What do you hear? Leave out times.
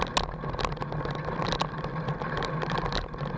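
A fat bike's wide tyre rolling over packed snow, heard through a camera mounted on the bike: a loud, steady rumbling hum with frequent clicks and rattles from the bike and mount.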